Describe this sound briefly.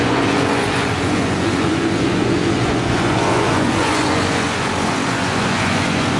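Several small single-seat oval race cars running at race pace, their small engines buzzing together.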